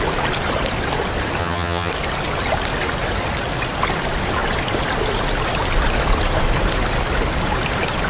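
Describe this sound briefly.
Steady running water trickling and splashing into a bath pool, with slight swells in level now and then.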